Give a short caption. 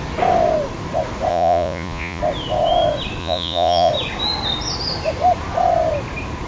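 Spotted doves cooing.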